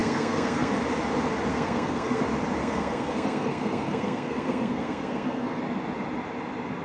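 Passenger train coaches passing at speed: the steady rolling noise of wheels on rails, fading near the end as the last coach goes by.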